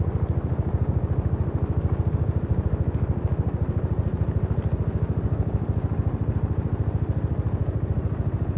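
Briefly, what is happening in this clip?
An engine running steadily at one speed, a constant low drone.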